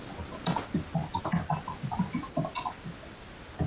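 Typing on a computer keyboard: short, irregular key clicks, about four a second, with a brief pause near the end.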